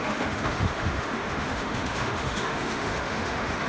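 Heavy storm rain pouring down in a steady, loud hiss, with a dense patter of drops striking hard surfaces close by.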